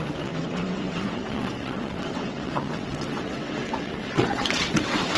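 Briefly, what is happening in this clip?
Steady hiss of water and wind around a small open fishing boat.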